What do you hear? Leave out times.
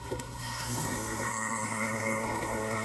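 Electric AC vacuum pump running steadily, pulling down an empty air-conditioning system through manifold gauges.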